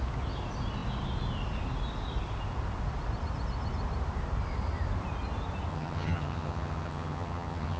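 Outdoor ambience: a steady low rumble with faint bird calls and chirps above it, including a quick run of short notes a little past two and a half seconds in.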